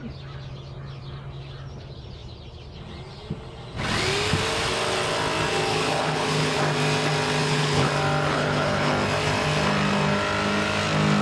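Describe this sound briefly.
A handheld electric power saw cutting a slot in a plastic 5-gallon bucket.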